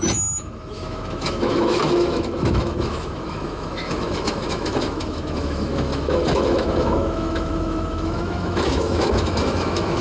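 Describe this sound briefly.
Automated side-loader garbage truck collecting curbside bins: the diesel engine revs and the hydraulic arm whines as it lifts and dumps the bins.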